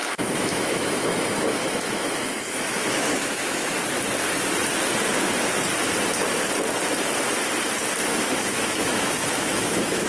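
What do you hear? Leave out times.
Steady rain falling, an even dense hiss.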